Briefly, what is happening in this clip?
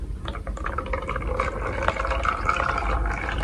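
Thick red velvet crepe batter pouring in a stream into a glass bowl, a faint splashing hiss.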